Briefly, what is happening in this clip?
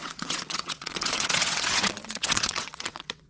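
Plastic snack and chip bags crinkling in repeated bursts as they are rummaged through and handled in a cardboard box, with a steady low hum underneath.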